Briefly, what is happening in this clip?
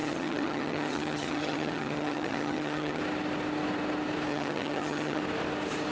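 Clay-brick production machinery, driven by electric motors and gear reducers, running steadily.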